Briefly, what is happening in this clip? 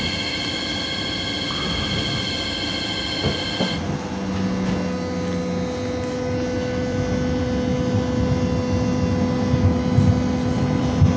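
Inside a Hannover TW6000 tram.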